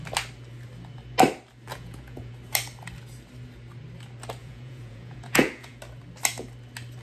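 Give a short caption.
X-Shot Tek 3 spring blaster being primed and fired again and again.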